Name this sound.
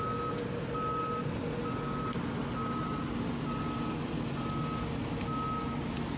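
backup alarm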